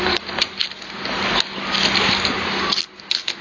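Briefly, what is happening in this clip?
Irregular sharp clicks and taps from the keys of a small folding USB pantograph keyboard being typed on, over a steady low hum.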